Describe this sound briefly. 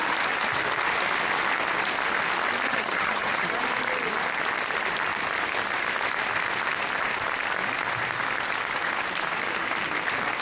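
Audience applauding steadily: dense, even clapping from a full hall.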